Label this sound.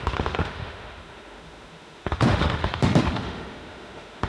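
fireworks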